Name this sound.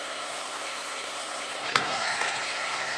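frying food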